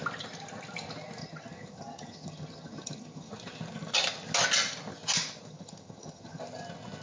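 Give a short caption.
Kitchen work at a sink and counter: scattered sharp clinks and knocks of utensils, a can and dishes.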